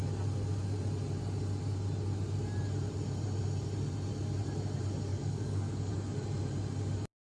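Turboprop airliner's engine and propeller in flight, heard inside the cabin at a window seat beside the propeller: a loud, steady low drone over a rushing roar. It cuts off suddenly near the end.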